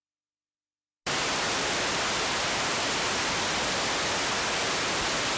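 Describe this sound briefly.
Silence.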